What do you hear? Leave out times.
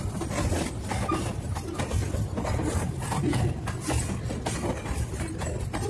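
Freight cars rolling past, their steel wheels clattering over the rail joints, sped up threefold into a rapid, continuous patter of clicks.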